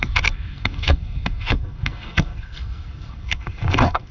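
Hoof knife paring the hard sole horn of a long-untrimmed, overgrown hoof: about a dozen crisp cutting strokes at an irregular pace, with a longer, louder scraping stroke near the end.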